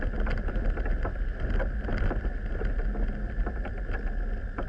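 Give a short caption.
Off-road vehicle driving slowly over a rutted, muddy forest track: a steady low engine rumble with a steady high whine over it, and frequent knocks and rattles as it goes over bumps.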